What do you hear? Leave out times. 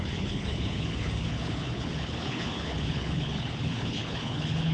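Motor traffic driving through floodwater: scooter and motorbike engines running over a steady hiss of tyres in water.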